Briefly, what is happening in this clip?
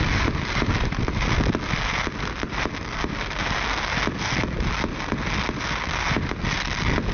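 Aerial fireworks display: shells bursting in a rapid, irregular barrage of sharp bangs over a continuous crackle that goes on without a break.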